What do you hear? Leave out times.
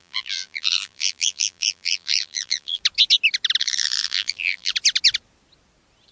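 Common linnet singing.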